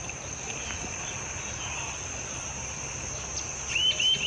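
A steady high insect drone runs throughout. About four seconds in, a rufous-tailed jacamar starts a rapid run of sharp, high call notes, about five a second, which is louder than the insects.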